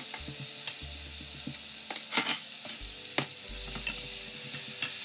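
Minced pork and garlic sizzling in hot oil in a nonstick frying pan while a spatula stirs it. Scattered clicks and scrapes of the spatula against the pan sound over the steady sizzle.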